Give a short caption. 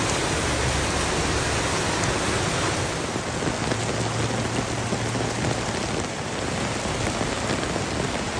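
Heavy rain falling steadily, with runoff water rushing over rock and ground.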